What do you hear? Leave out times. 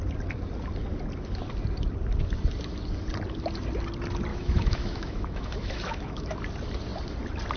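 Wind rumbling on the microphone over water washing along a shallow rocky shoreline, with scattered light clicks and taps.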